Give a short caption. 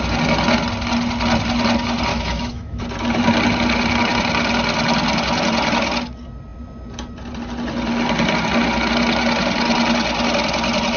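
Wood lathe running while a scraper cuts inside an ash bowl.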